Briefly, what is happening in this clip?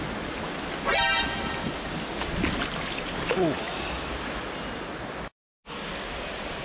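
A fish thrashing in a landing net at the water's surface.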